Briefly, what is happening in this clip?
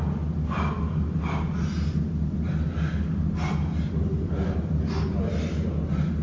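A man breathing hard from exertion during dips and chin-ups, with repeated sharp gasps and exhales, over a steady low hum.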